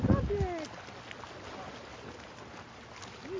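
A young child's voice making two wordless calls that fall in pitch, with a brief low rumble between them about half a second in.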